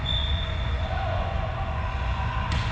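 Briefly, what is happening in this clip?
Indoor volleyball gym: sneakers squeaking on the court floor in short high squeaks and volleyballs being struck and bouncing.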